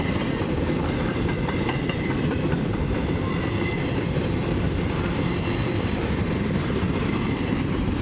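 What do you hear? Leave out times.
A long freight train of intermodal well cars, some carrying containers and some empty, passing at speed. Its steel wheels make a steady rumble and clatter over the rails.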